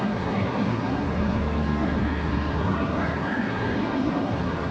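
ERF E10-325 truck's diesel engine idling steadily, a low hum with an even pulsing beat. From about two seconds in, thin high-pitched tones that slide up and down sound over it.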